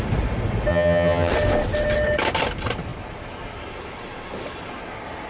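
A car's forward-collision warning beeping three times in quick succession over cabin road noise as automatic emergency braking hauls the car down to a stop, with a couple of sharp knocks around the beeps. The road noise drops off after the braking as the car comes nearly to a standstill.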